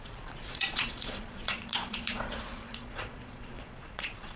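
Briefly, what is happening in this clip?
Close-up eating sounds: a person chewing and crunching on green papaya salad and lettuce, with scattered sharp mouth clicks.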